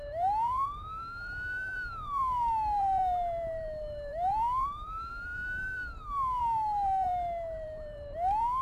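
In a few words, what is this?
ambulance siren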